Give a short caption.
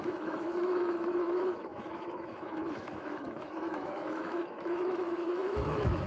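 Sur-Ron X electric dirt bike's motor whining as it rides a dirt trail, the pitch rising and falling with speed over tyre and wind noise.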